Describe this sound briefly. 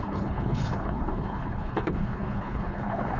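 Lorry cab with the engine idling steadily while the lorry stands still, a low hum.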